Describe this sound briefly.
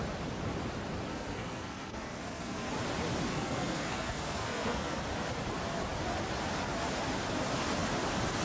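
Strong wind over a rough sea: a loud, steady rushing noise of wind and surf that swells and eases in a few long gusts.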